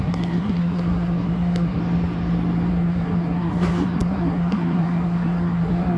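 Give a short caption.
A steady low hum over a faint even hiss.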